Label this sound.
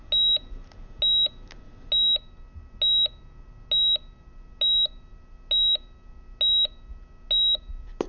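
heart monitor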